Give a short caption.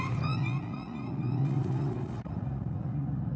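Rescue boat's engines running, heard from inside the wheelhouse, with a steady low drone whose pitch shifts up and down in steps as the boat works through rough seas.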